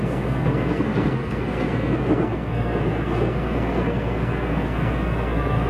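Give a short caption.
Running noise inside a JR West 227 series electric train carriage: a steady rumble of wheels on rails, with a faint steady high tone through most of it.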